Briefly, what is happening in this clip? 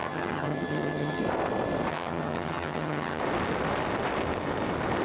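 Wind rushing over the microphone of a camera riding on a flying radio-controlled foam plane, a steady loud rush. Beneath it is a faint high whine from the plane's electric motor and propeller, shifting up and down in pitch a few times as the throttle changes.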